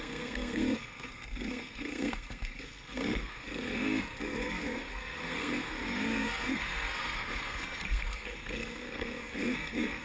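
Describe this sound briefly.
Enduro dirt bike engine heard from an onboard camera, revving up and falling back over and over as the rider accelerates and backs off along the track.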